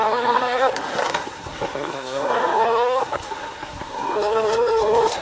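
A chicken calling three times: long, level-pitched squawks about a second each, evenly spaced, each cutting off abruptly.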